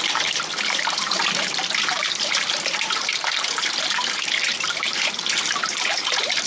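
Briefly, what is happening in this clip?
Water trickling and splashing in a garden fish pond: a steady run of fine splashes and drips.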